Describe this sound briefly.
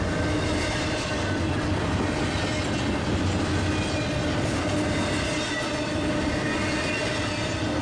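Freight train cars rolling past close by: intermodal container well cars and empty flatcars rumbling along the rails with occasional clicks over rail joints, and a steady squeal from the wheels.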